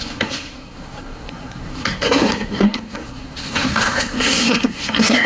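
Metal clinking and scraping as a Ford E4OD transmission's forward clutch drum is worked by hand into the transmission case. A couple of sharp clicks are heard, along with two short spells of rattling and scraping metal-on-metal.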